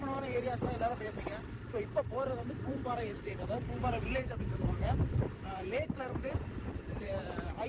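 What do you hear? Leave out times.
A man talking over the steady hum of a motorcycle engine on the move, with wind rumbling on the microphone.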